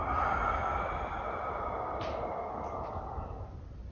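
A long, breathy sigh out through the mouth: a deliberate yoga exhale to let go of tension. It starts strongly and fades away over about three and a half seconds.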